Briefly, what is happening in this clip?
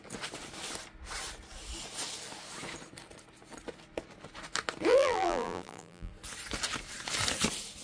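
A suitcase's interior zipper being run back and forth several times, some runs giving a brief rising and falling whine, mixed with the rustle of the nylon lining being handled.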